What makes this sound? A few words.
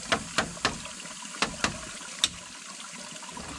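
knocks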